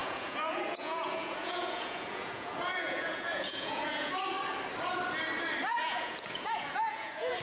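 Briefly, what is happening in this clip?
Basketball dribbled on a gym floor, with many voices talking around it in a large, echoing gymnasium.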